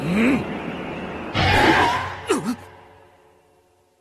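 A woman's breathy gasp of surprise about two seconds in, among other faint breathy voice sounds.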